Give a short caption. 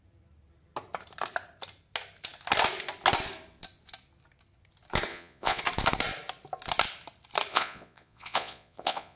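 A 500 ml aluminium energy-drink can crunching and crackling as a platform boot heel presses down on it, in repeated bouts of sharp crackles with short pauses between as the can folds flat.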